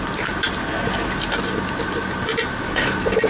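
A spatula scraping thick, freshly made soap batter out of a bowl into a plastic container: faint soft scrapes with a few light clicks and taps scattered through.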